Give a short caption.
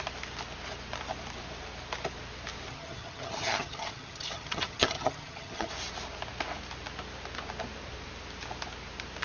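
Scissors snipping and cardboard packaging rustling, clicking and knocking as a toy box is cut open and handled, in scattered short sounds with a few sharper ticks, over a faint steady low hum.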